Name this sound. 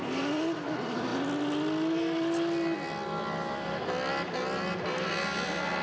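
car engine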